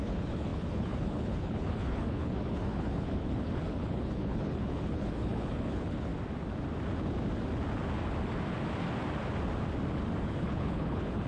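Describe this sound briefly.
Steady rush of airflow over a Schweizer 1-23 glider's canopy and fuselage in unpowered flight, with wind buffeting the microphone.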